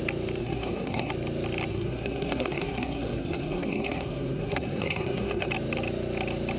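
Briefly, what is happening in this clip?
ATV engine running as the quad is ridden along a rough, muddy trail, its pitch rising and falling with the throttle, with constant rattling and knocking from the machine over the bumps.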